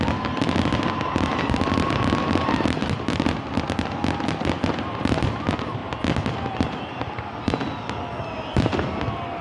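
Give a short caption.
Fireworks display.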